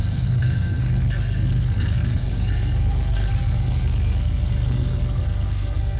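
Diesel locomotives of a coal train passing close under power, a GE Evolution-series (GEVO) unit and then an EMD SD70MAC, with a loud steady low engine drone. Through the first half a bell-like ding repeats at an even pace, about three times every two seconds.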